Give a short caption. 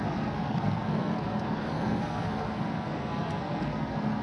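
Car driving on a wet road, heard from inside the cabin: a steady low hum of engine and tyres, with a few faint ticks.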